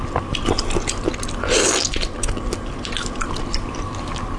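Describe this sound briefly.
Close-miked eating of whole raw shrimp in spicy marinade: shells and heads crunching and crackling between the teeth with wet chewing, and shells snapping as they are peeled by hand. A faint steady hum runs underneath.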